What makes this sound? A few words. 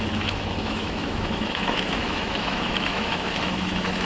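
bicycle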